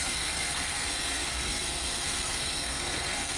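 Handheld shower head spraying a steady stream of water onto a small puppy's wet coat, an even hiss with no break.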